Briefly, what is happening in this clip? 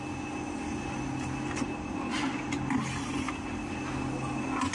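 Irregular clicks and light knocks of small parts and screws being handled on a garment steamer's plastic base while its heating tube is fitted, about fifteen in all, over a steady hum.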